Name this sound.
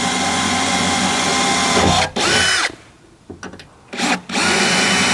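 drill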